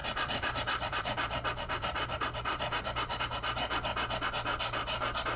Sound effects > Human sounds and actions
HMNBrth-Blue Snowball Microphone Panting, Fast Nicholas Judy TDC
Blue-brand, Blue-Snowball, breath, fast, human, pant